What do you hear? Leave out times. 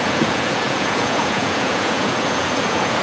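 Steady, even rushing of water, with no breaks or rise and fall.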